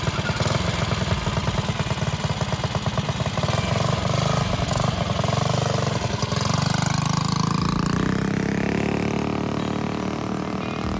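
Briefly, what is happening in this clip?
Tillotson 212 single-cylinder engine with a super pipe exhaust on a TrailMaster Hurricane 200X minibike, just pull-started and running with a rapid, even firing beat, on test after a carburetor needle adjustment.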